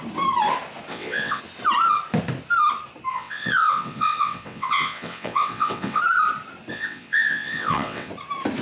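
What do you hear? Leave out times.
Eight-week-old Belgian Malinois puppy whining and yipping in many short, high-pitched calls that bend up and down in pitch.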